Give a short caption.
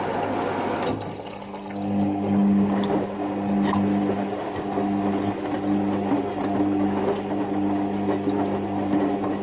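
Beko WMA510 front-loading washing machine in its pre-wash.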